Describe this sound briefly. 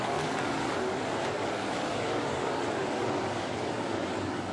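A pack of dirt late model race cars' V8 engines running at racing speed around a dirt oval, their engine notes rising and falling as the cars accelerate and lift for the turns.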